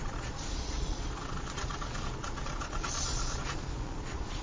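Marker pens scratching on paper in short strokes as two children draw, over a steady low background hum.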